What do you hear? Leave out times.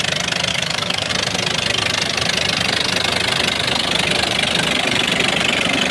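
Narrow-gauge diesel locomotive's engine running as it approaches hauling a train, growing steadily louder.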